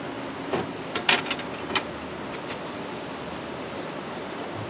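A landing net's long handle is set down on the boat and knocks against it: a quick clatter of five or six sharp knocks over about a second. Steady wind and water noise runs under it.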